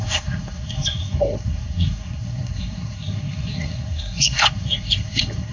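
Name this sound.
animal calls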